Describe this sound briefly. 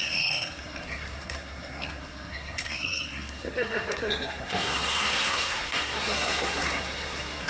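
Turbo Systems chip conveyor running: the three-phase gear motor hums steadily while the hinged steel belt travels.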